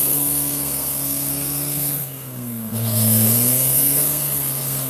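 Modified Nissan Frontier NP300 pickup's engine revving hard under load as it tries to climb a mud slope, tyres spinning and throwing mud. It holds high for about two seconds, eases off briefly, then revs up again before dropping back near the end.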